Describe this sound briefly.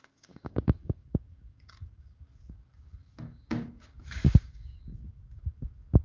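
A protective paper sheet being handled and peeled off a new MacBook Air's screen.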